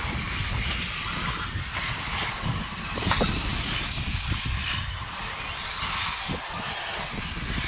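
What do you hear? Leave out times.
Electric 1/10-scale RC buggies running on a dirt track under a steady low rumble, with a few light clicks.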